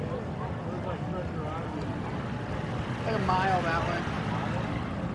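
Steady low rumble of street traffic under the chatter of people close by, with one louder voice briefly about halfway through.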